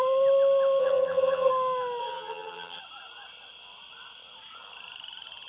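One long canine howl, held steady and then sliding down in pitch before it stops about three seconds in. A night chorus of frogs and crickets follows.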